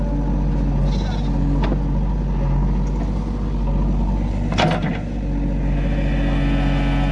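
JCB 3DX backhoe loader's diesel engine running steadily under load as the backhoe bucket digs into soil. Two sharp knocks from the bucket and arm, the louder one about four and a half seconds in. A high, wavering pitched sound joins near the end.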